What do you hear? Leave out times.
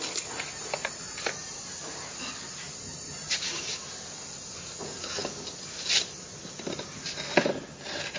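Steel trowel scraping across the rough top of a freshly unmoulded cement pot in repeated strokes.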